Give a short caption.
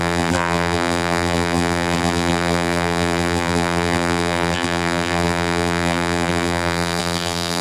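Automated induction brazing machine running: a steady mechanical din broken by several short, sharp sounds.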